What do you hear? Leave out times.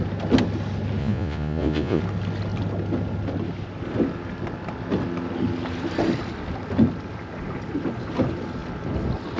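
A small center-console fishing boat on choppy water.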